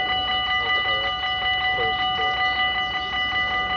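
Dutch level-crossing warning bell ringing in quick, even strokes, about four a second, while the barriers are down: the signal that a train is approaching.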